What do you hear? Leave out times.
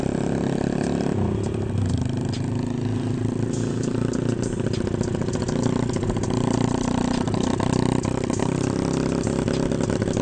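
Motorcycle engine running under way, heard from the rider's own bike.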